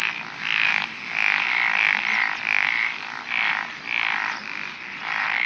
Japan, Shiga, Otsu, Sakamoto, レオパレス２１ - 202006221842 Frogs in a Rice Paddy by a Road
Title: 202006221842 Frogs in a Rice Paddy by a Road
Date: 202006221842
Recorder: Sound Devices MixPre-6 mk1
Microphone: Davinci Head mk2
Technique: Binaural Stereo
Location: Sakamoto, Shiga, Japan
GPS: 35.075152, 135.871114
Content: binaural, head, hrtf, frog, road, wind, rice, field, paddy, japan, old man, children, cars, traffic, ambiance, 2020, summer, sakakmoto, shiga, kansai